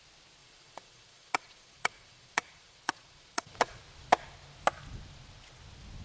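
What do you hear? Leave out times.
Hatchet chopping into a thin green sapling pole.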